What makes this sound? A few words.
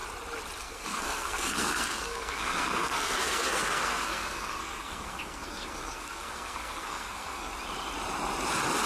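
flowing water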